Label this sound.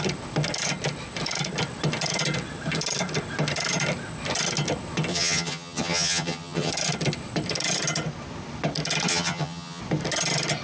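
ratchet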